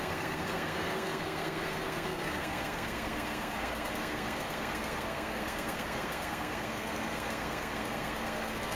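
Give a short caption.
Scania L113CRL bus's rear-mounted 11-litre six-cylinder diesel heard from inside the passenger cabin while under way.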